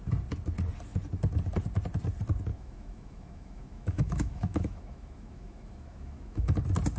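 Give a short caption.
Typing on a computer keyboard: three runs of rapid key clicks with short pauses between them.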